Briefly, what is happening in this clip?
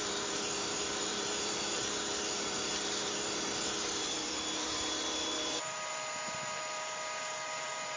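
Simoniz 1800 PSI electric pressure washer running: a steady motor-and-pump whine under the hiss of the water jet striking concrete paving slabs.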